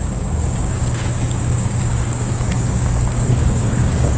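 Crickets chirping in rapid, evenly spaced pulses, a night ambience, over a low steady hum, heard played back through a television speaker.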